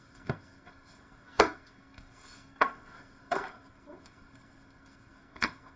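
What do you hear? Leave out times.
Baseball trading cards being handled and sorted through in the hands: a series of sharp, separate snaps and taps as cards are flicked and squared in a stack, about seven in all.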